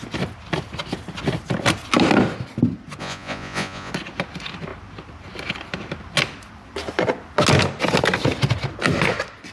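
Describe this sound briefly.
Irregular clicks, taps and knocks of a screwdriver working at a car's plastic lower dash trim, and of the trim panel being handled and pulled loose.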